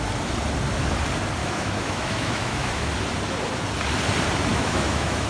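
Small sea waves washing onto the shore, with wind gusting across the microphone as a low rumble. A wave swells louder about three and a half seconds in.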